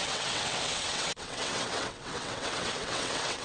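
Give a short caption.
Hurricane-force wind and driving rain, heavy wind noise on the microphone, loud and unbroken.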